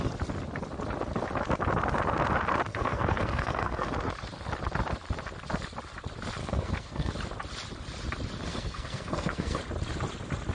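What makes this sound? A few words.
wind and water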